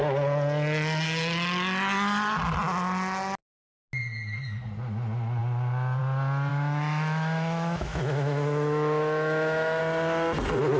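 Toyota Yaris rally car accelerating hard, its engine note climbing in pitch through the gears and dropping back sharply at each of three upshifts. The sound cuts out for half a second about three and a half seconds in.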